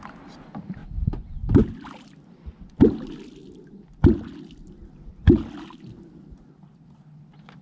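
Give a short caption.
Wooden catfish kwok driven into the river water, making gulping, splashing strokes.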